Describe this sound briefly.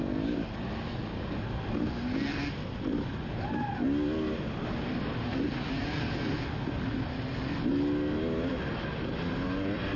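Off-road dirt bike engine, heard close from the riding bike, revving up and down again and again as the throttle is opened and closed.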